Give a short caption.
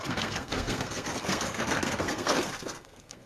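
Aluminium foil crinkling and rustling as it is handled and folded.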